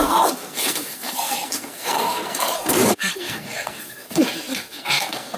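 Knocks and scuffling of people clambering over a wooden fence and jumping down, with a heavy thump at the start and a sharp bang about three seconds in. Brief voices near the end.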